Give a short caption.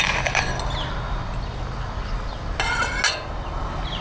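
Kitchen knife cutting through a pepper on a ceramic plate: a run of clicks and scrapes as the blade meets the plate.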